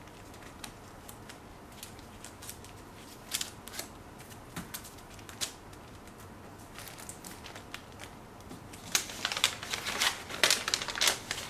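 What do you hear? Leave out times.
Clear plastic sleeves and paper packets crinkling and rustling as they are handled and set down on a wooden desk, in scattered short rustles with light taps.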